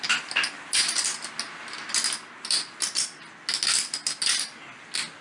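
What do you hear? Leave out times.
Clay poker chips clicking together in irregular clusters as players handle and stack them.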